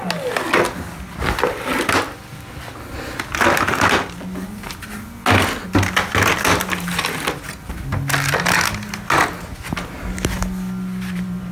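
Dyson cordless stick vacuum motors winding down with a falling whine in the first half second. Then come scattered knocks, clicks and rustles as the plastic vacuums are handled and set down on a rug, with the sharpest knocks about two, four, five and a half and nine seconds in.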